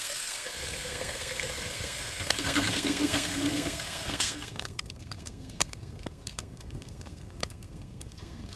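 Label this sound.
tap water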